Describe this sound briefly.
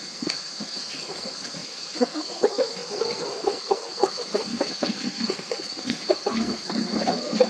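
A flock of hens clucking as they forage close by.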